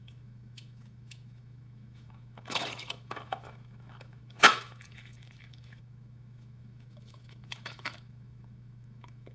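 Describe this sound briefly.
White glue slime stirred with a silicone spatula in a glass bowl.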